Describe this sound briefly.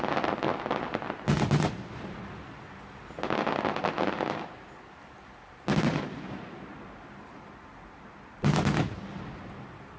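Aerial firework shells bursting in an irregular string of sharp bangs, each trailing off in a rumble.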